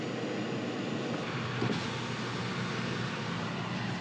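Car driving: steady road and engine noise, with a brief knock about two seconds in.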